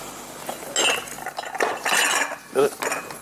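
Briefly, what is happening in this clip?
China teacups and a teapot clinking against each other and the tray as the tray is set down on a table, in several light separate clinks.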